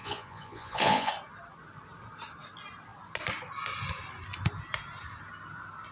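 Brass fittings and a manifold gauge set being handled: a sharp knock about a second in, then scattered light metallic clicks and clinks.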